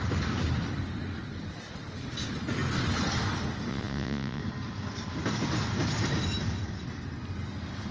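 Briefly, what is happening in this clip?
BNSF double-stack intermodal train's well cars rolling past close by.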